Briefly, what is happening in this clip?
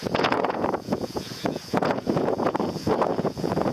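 Wind buffeting the microphone, a rough rumble that rises and falls in uneven gusts.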